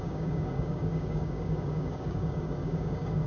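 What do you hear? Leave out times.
Steady low whir of fan-driven bench equipment at a microsoldering station.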